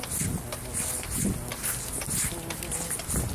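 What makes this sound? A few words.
footsteps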